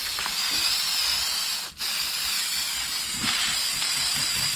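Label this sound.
spray paint can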